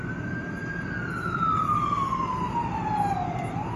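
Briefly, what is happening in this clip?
A siren wailing.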